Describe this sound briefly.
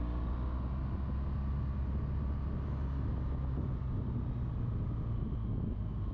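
BMW R1200GS Adventure's liquid-cooled boxer twin running under way, its pitch rising and falling several times with the throttle. Wind noise on the microphone runs under it.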